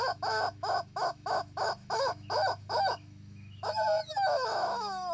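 Rubber chicken toy squeezed over and over, giving short squawks about three a second. After a short break comes one noisy squawk and then a long, steady squeal that drops slightly in pitch and cuts off near the end.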